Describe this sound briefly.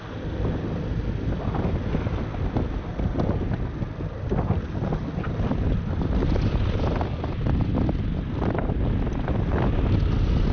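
Yamaha X-MAX 250 maxi-scooter under way.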